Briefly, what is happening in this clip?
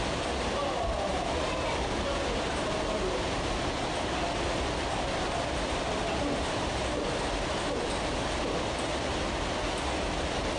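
A steady, loud rushing hiss with faint voices underneath.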